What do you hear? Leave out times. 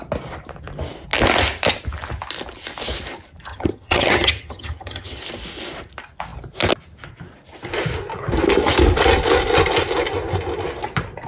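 A dog works a plastic sliding-tile treat puzzle with its nose, knocking and pushing the tiles.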